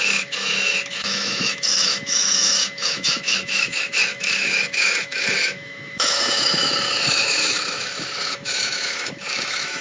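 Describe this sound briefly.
Wood lathe spinning a spindle blank while a hand-held turning gouge cuts it, a fast rough scraping as shavings peel off, over the steady whine of the lathe motor. The cutting noise rises and falls rapidly as the tool bites, with two brief breaks.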